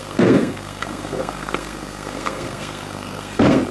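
Two heavy thuds of bodies landing on a mat, about three seconds apart, with a few faint ticks between them.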